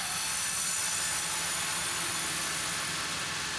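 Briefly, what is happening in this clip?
Large log band saw running steadily and cutting through a monkeypod (rain tree) log, a continuous mechanical hum and hiss of blade and wood.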